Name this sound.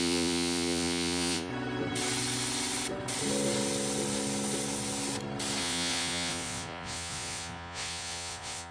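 airbrush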